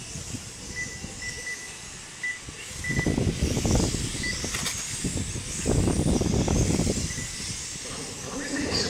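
1/12-scale electric RC racing cars running on a circuit, their motors giving a faint high whine that rises and falls. Voices come through, and there are two louder low-pitched stretches about three and six seconds in.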